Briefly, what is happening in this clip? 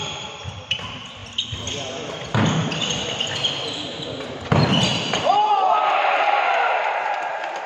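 Badminton rally in a large indoor hall.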